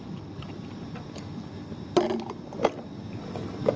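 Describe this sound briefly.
A few sharp clicks and knocks of a plastic lunch container and its utensils being handled.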